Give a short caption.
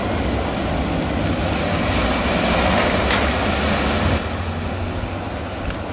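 Ocean surf washing and breaking at the harbour, a steady rushing noise with wind rumbling on the microphone; the sound changes suddenly a couple of times.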